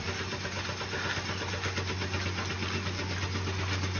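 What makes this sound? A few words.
vehicle engine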